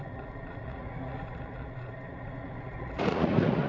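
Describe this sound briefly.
Tank engine running with a steady drone, heard from on top of the tank.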